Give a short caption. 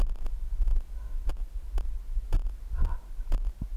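Running footfalls jolting a body-worn camera.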